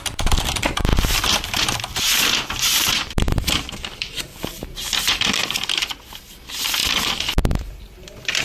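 Paper pages of a notebook being flipped and handled: a run of separate loud rustles.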